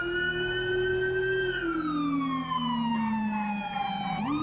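Police escort siren wailing. It holds a high note, slides slowly down, then sweeps back up sharply near the end.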